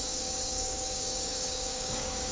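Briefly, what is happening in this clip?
Airbrush hissing as it sprays paint in short passes, the air swelling and dropping as the trigger is worked, with a steady hum underneath.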